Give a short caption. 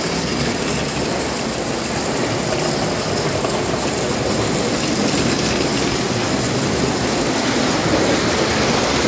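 JEP 1938 Nord autorail, an O-gauge tinplate electric model railcar, running along its tinplate track: a continuous mechanical running noise.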